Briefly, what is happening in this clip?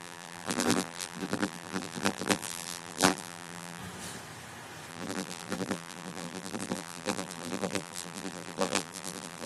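A pen scratching across paper in short, irregular strokes, as in handwriting.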